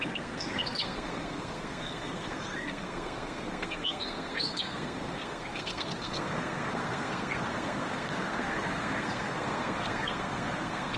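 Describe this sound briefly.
Birds chirping and calling over a steady background rush of water from the river and rain.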